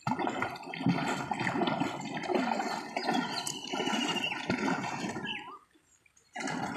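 Water splashing and gurgling around a small country boat's hull as it moves through the water, with a few knocks. The sound drops out for a moment near the end.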